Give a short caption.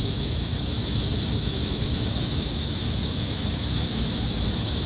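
Cicadas buzzing: a steady, unbroken high-pitched drone, over a low rumble and a faint steady hum.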